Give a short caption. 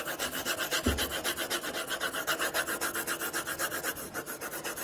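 Pencil shading on lined notebook paper: rapid, steady back-and-forth scratching strokes of the lead rubbing the page.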